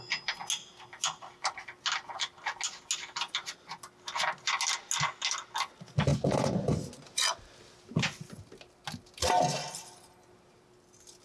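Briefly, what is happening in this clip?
Metal hand tools and loose fasteners clinking and clattering in a quick run of sharp clicks and taps.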